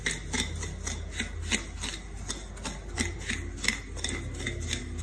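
Wire whisk working butter into gritty brown sugar in a glass bowl. It gives faint rasping scrapes and light clicks, a few strokes a second, with one louder clack near the end.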